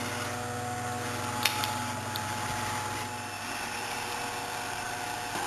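Samsung robot vacuum running: a steady hum of its fan and brush motors, with one short click about one and a half seconds in.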